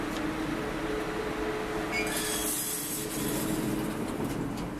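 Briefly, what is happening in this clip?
Steady machinery hum inside a 1990 Stahl relay-controlled traction elevator car.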